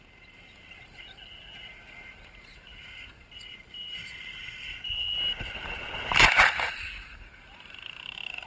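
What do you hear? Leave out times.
Small electric motors and gearboxes of RC rock crawlers whining as the trucks climb loose dirt.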